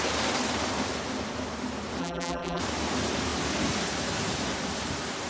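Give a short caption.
PDQ Tandem RiteTouch soft-touch car wash at work: a steady rush of spraying water and spinning wash brushes scrubbing a car, swelling louder a couple of times.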